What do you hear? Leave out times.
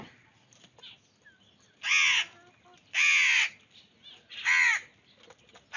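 A flock of house crows cawing.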